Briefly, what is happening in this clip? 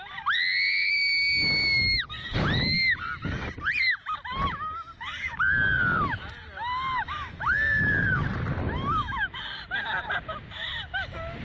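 Two riders screaming and laughing on a SlingShot reverse-bungee ride as they are flung skyward and bounce, in short rising-and-falling shrieks.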